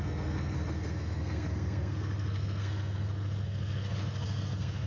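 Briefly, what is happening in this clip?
Multi-unit diesel locomotive consist, including a GE WDG-4G, passing close by at the head of a freight train.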